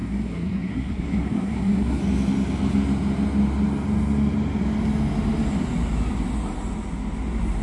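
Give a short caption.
Two coupled Regio-Shuttle RS1 diesel railcars passing at moderate distance.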